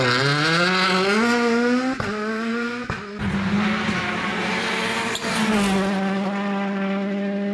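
World Rally Car engines, 1.6-litre turbocharged four-cylinders, at full throttle: a car accelerates out of a hairpin with its revs climbing, then after abrupt cuts other cars pass at high revs, the last holding a steady note.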